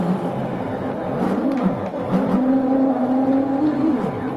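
Stepper motors of a 3D-printed six-axis robot arm whining as the joints move under gamepad control. The pitch slides up and down as the motors speed up and slow down, holding steadier for a couple of seconds in the second half.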